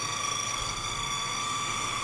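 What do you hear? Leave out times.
Food processor running steadily with a high motor whine as its blade chops raw cauliflower florets into fine crumbs.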